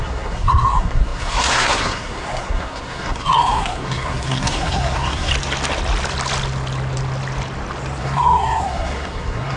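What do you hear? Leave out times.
High river water flowing steadily.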